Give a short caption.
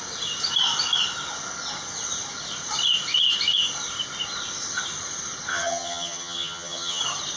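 Small birds calling: scattered short high chirps.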